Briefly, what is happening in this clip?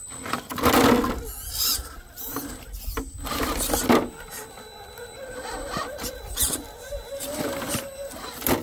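Electric RC rock crawler on a Redcat Wendigo chassis climbing wet rocks: its motor and gears run in short spurts while the tyres scrape and the chassis knocks against stone.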